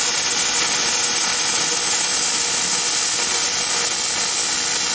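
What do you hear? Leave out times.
MIG welding arc on steel.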